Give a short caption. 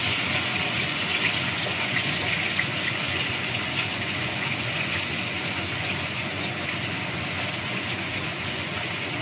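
Cubes of raw tofu sizzling steadily in hot oil in a wok.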